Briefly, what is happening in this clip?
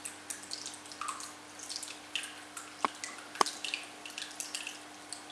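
Water dripping in quick, irregular small drops over a faint steady hum.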